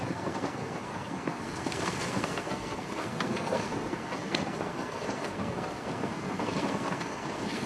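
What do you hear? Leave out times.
Open safari vehicle driving slowly off-road through bush: steady engine and tyre noise with scattered rattles, knocks and clicks of the vehicle and brush.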